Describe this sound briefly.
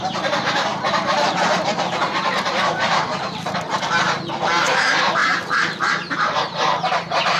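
Domestic geese honking among a feeding flock of ducks and chickens. The calls overlap continuously and come in several louder bouts.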